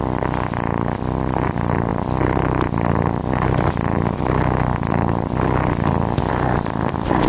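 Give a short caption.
Cats purring close to the microphone, a steady low rumble.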